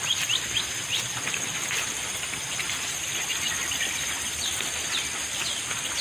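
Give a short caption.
Songbirds calling.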